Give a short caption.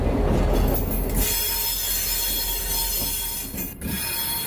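GP40-2 diesel locomotive running as it rolls slowly past at the head of a freight train.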